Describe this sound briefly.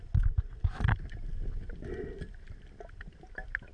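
Underwater sound picked up by a diving camera: water sloshing and gurgling.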